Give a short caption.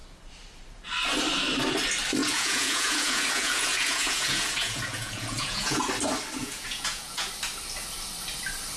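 Toilet flushing.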